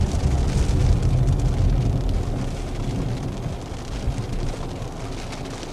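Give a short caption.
Road and tyre noise inside a Nissan Qashqai's cabin: a low rumble that fades away as the car brakes gently to a stop.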